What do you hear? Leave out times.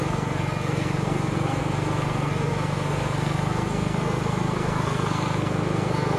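Trailmaster Hurricane 200X mini bike's single-cylinder four-stroke engine running steadily, its pitch holding level.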